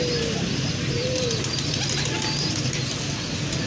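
Domestic pigeons cooing faintly: two soft rising-and-falling coos within the first second and a half, over a low steady background hum.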